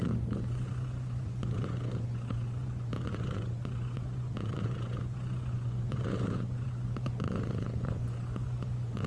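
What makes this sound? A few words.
cat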